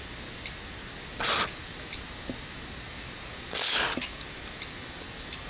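Two short, breathy exhalations into a close microphone, with a few faint mouse clicks between them.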